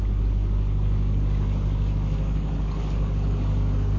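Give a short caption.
Narrowboat engine chugging steadily as the boat passes close by on the canal.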